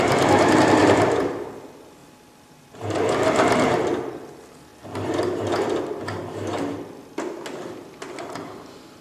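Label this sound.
sewing machine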